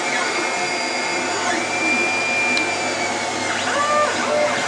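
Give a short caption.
Ender-2 FDM 3D printer printing. Its stepper motors whine at high pitches that slide up and down as the print head and bed start and stop, over a steady machine whir.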